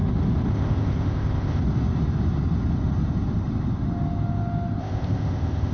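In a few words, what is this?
electric train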